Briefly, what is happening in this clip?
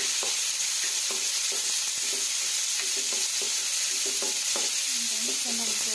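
Minced garlic sizzling in hot oil in a stone-coated wok, with a steady frying hiss, while a wooden spatula stirs it, knocking and scraping against the pan now and then.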